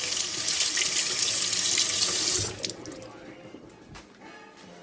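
Kitchen faucet running water over a piece of fruit held in the stream and into a stainless steel sink, with an even splashing hiss. The water shuts off suddenly about two and a half seconds in.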